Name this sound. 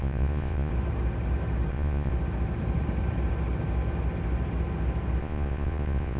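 locomotive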